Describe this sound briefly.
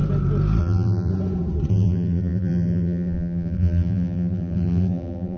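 Turbocharged Nissan Skyline engine swapped into a Subaru, revved in repeated blips, about five in all, each rising and falling in pitch.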